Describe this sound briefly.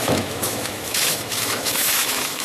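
Scattered light knocks, clicks and rustling of food handling: plastic-gloved hands crinkling and fried donuts and buns being set on paper-lined wooden trays.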